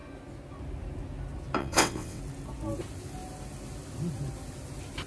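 Frozen hash brown patties sizzling faintly in olive oil in a nonstick frying pan, with one sharp clack about two seconds in.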